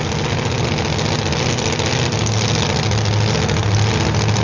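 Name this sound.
truck engine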